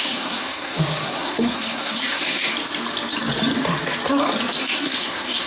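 Tap water running into a bathroom sink, with irregular splashing as a face is rinsed by hand to wash off cleansing cream.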